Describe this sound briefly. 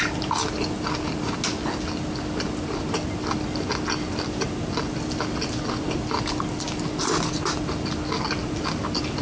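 Close-up crunching and chewing of crispy breaded fried pork (pork pinaputok), eaten by hand.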